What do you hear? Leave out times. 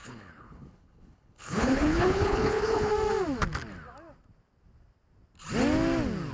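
A small, high-revving engine sounds in three loud bursts.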